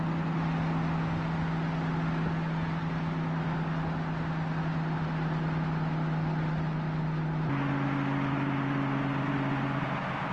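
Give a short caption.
Cars driving at highway speed: a steady engine drone under wind and road noise.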